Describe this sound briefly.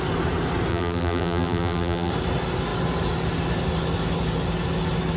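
Loud, steady din of a John Deere tractor engine pulling a poultry-house litter de-caker, mixed with the clatter of its conveyor lifting the chicken litter and shaking out the hard, caked pieces.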